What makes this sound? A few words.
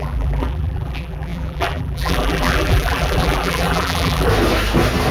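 pouring water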